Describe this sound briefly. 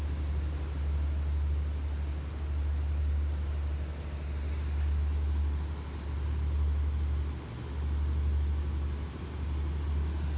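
Steady low rumble of a standing diesel passenger train idling at the platform.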